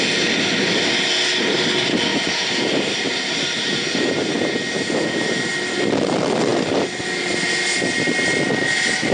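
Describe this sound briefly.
Airbus A320's jet engines running at taxi power as the airliner rolls past: a steady rumbling roar with a thin high whine.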